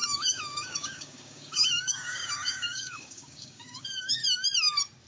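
Baby otter calling with loud, high-pitched, wavering squeals in three long bouts, begging at food held out in front of it: the noisy calling of a hungry otter.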